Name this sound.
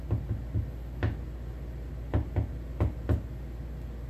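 knocks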